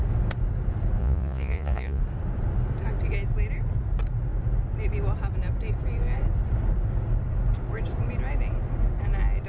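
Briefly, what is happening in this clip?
Steady low road and engine rumble inside a moving car's cabin, with bits of voices over it.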